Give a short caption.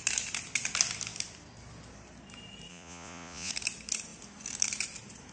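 Metal blade scraping a white slate pencil bar, a dry rasping scrape as flakes come off. After a silent start it comes in stretches of strokes.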